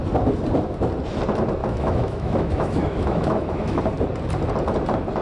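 Shonan Monorail 5000-series suspended monorail car running at speed between stations, heard from the driver's cab: a steady rumble with frequent small clicks and rattles.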